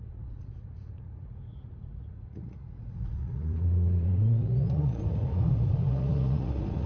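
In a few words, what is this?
car engine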